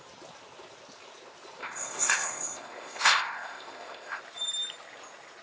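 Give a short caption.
Wrought-iron gate being worked.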